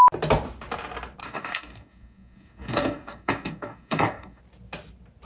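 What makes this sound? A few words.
nail gun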